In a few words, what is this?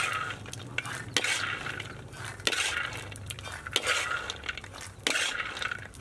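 cooking pot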